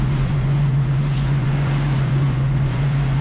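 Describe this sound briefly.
A boat's engine running at a steady hum, with wind buffeting the microphone and the wash of water around the hull.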